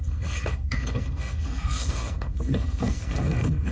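Parts of a new chair being handled during assembly: plastic and metal rubbing and scraping, with scattered light clicks. A cluster of dull knocks comes in the second half, the loudest about three and a half seconds in.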